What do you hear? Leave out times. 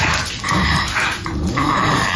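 French bulldogs making short, low growling noises at irregular intervals.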